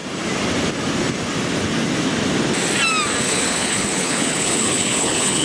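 Sharkan quadcopter fishing drone flying in low, its propellers buzzing over a steady rush of wind and surf. A steady high whine comes in about halfway through, and a brief falling chirp sounds about three seconds in.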